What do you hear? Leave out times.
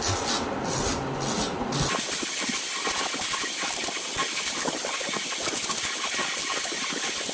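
A small blade scraping the ridged skin off ridge gourds in repeated rasping strokes.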